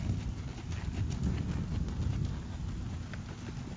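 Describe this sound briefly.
Hoofbeats of several horses trotting on soft sand arena footing, a quick run of short, dull strikes.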